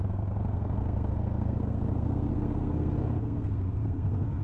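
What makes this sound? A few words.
motorcycle engine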